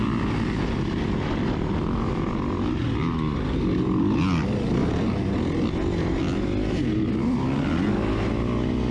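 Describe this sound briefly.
Motocross dirt bike engines at a race start: the rider's Husqvarna is held on the line.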